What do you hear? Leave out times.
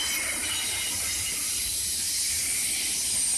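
Intermodal freight cars with trailers and double-stacked containers rolling past on curved track, with a steady rumble.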